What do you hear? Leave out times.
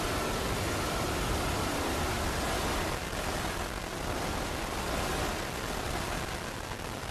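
Extremely loud, heavily clipped static-like noise filling the whole range without a break: a soundtrack distorted beyond recognition by round after round of added noise effects.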